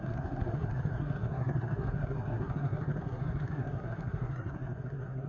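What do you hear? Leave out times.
The 50cc Cub four-stroke single-cylinder engine of a converted four-wheel buggy idling steadily.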